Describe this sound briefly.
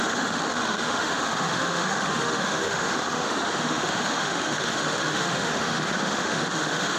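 UH-60 Black Hawk helicopter running on the ground, its twin turboshaft engines and rotor making a steady whine and rumble.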